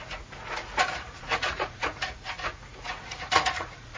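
Metal top cover of a Fisher System 8700 amplifier being worked loose and lifted off its chassis: a run of clicks, knocks and scrapes, some ringing briefly, with the sharpest knock near the end.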